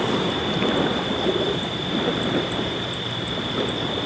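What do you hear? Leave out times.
Night-time outdoor ambience: a steady high-pitched insect trill over a low rushing noise.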